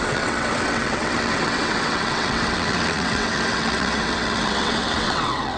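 Electric blender with a chopper bowl running on dry shallots, garlic and chillies, coarse-chopping them without water. The motor runs steadily and loudly, then winds down near the end.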